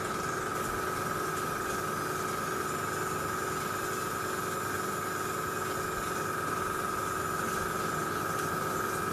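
Airbrush compressor running steadily with a constant whine, and the airbrush hissing as it sprays a dark enamel shading coat onto the model locomotive's underframe.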